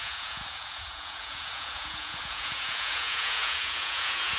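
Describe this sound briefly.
Atlanfa multiband portable radio tuned between shortwave stations, its speaker giving a steady static hiss.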